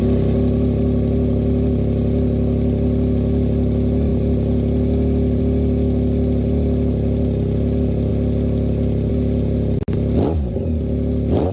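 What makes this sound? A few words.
motorcycle exhaust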